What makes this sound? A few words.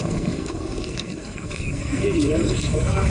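voice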